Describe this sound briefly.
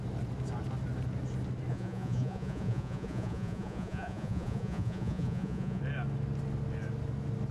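A steady low motor hum, unbroken and even in level, with faint scattered sounds over it.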